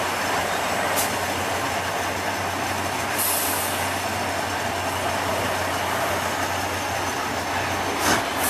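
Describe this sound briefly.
Tatra 815 6x6 trial truck's diesel engine working under load in deep mud.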